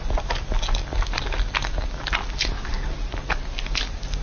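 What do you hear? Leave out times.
Close-miked eating of soft chocolate cream cake rolls: chewing with many small wet clicks and lip smacks. A low steady hum sits underneath.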